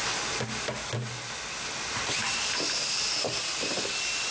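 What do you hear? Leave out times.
Cordless drill spinning a long mixing rod in a plastic tank of fertilizer solution.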